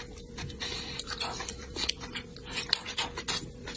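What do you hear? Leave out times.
Close-miked chewing of soft, saucy braised food, full of wet mouth clicks and lip smacks, over a steady low hum.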